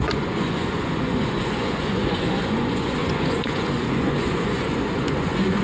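Steady low background noise of a large hall, with a short sharp knock just after the start and a smaller click in the middle.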